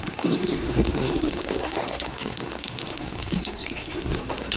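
Water from a watering can's rose showering down onto a hat, shirt and a percussion revolver, a dense, irregular patter of splashing drops that starts at once and keeps going.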